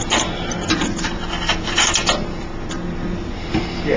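A few light metallic clicks and rubbing as a small wrench works the brass compression nut on the autoclave's temperature gauge fitting, refitting the gauge.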